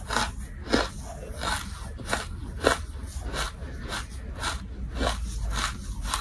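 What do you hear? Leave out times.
Close-miked chewing of a mouthful of crunchy charcoal.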